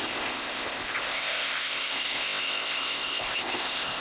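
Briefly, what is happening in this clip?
Sea washing against the rocks as a steady hiss.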